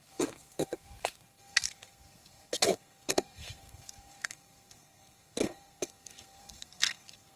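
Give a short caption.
Minelab GPZ gold detector holding a steady threshold hum, with a string of sharp knocks and scrapes from rocks and soil being handled.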